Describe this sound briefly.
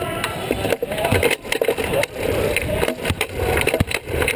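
Sports wheelchair rolling across a hardwood basketball court, its wheels rumbling on the floor, with frequent sharp knocks and rattles of the chair and short squeaks of tyres on the wood.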